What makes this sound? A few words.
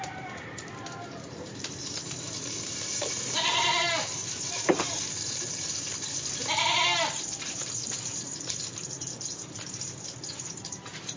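goat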